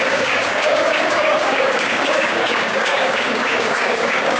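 Football supporters in the stand clapping in a steady rhythm while chanting together.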